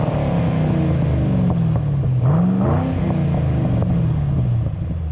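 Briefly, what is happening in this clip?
Exhaust of a 2008 Ford Mustang Roush Stage 3's supercharged V8, free-revved with the car standing still.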